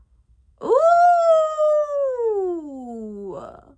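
A woman's voice holding one long wordless note. It starts about a second in, jumps up high, then slides slowly down in pitch for nearly three seconds and ends in a short breath.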